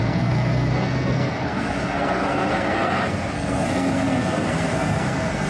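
Engine of a vintage tanker lorry running at low revs as the lorry pulls out into the road. A car passes close by near the end, and the sound grows louder.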